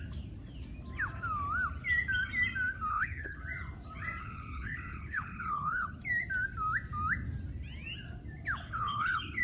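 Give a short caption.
Caged laughingthrush singing.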